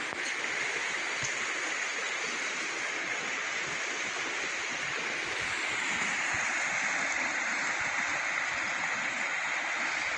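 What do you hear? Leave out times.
Steady rush of flowing creek water.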